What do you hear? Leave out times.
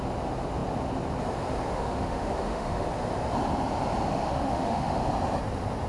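Steady rush of a waterfall cascading down a rock face into a plunge pool, its tone shifting slightly a couple of times.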